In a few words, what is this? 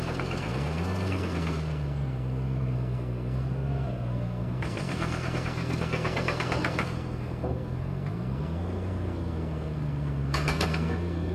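motorcycle engine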